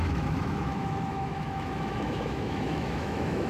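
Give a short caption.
Mixed freight train's cars rolling past close below: a loud, steady rumble and clatter of steel wheels on rail.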